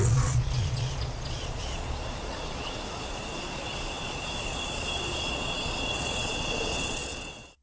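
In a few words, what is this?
leopard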